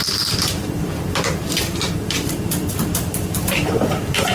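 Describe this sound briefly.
A pet parrot gives one short call that falls in pitch.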